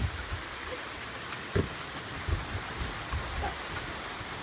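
Steady rain falling on a wooden deck, an even hiss, with a few low thumps and one sharper knock about two seconds in.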